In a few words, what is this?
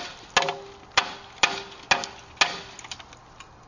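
hammer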